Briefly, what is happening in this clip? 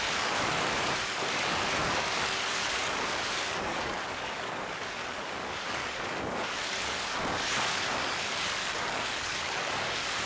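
Airflow rushing over the microphone of an action camera riding on an FPV Raptor RC plane in flight.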